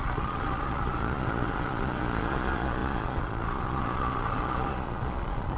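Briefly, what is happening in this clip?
Motorcycle engine running as the bike is ridden, its note rising and falling with the throttle over a steady low rumble.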